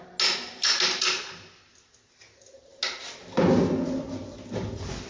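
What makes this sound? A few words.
knocking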